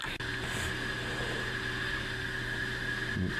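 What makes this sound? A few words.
room tone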